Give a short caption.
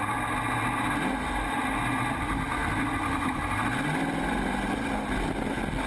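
Demolition derby car's engine running loud through short open exhaust stacks on the hood, revving up again and again in short rising bursts as the car is driven and maneuvered.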